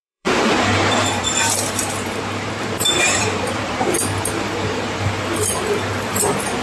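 Pav buns toasting in butter on an iron tawa: a steady sizzle, with a metal spatula clinking and scraping against the pan several times. The sound starts about half a second in.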